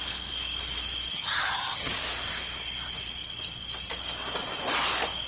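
Soft bedroom movement: bedcovers rustling and quiet footsteps across the floor over a steady tape hiss and hum, with a short, louder low thump just before the end.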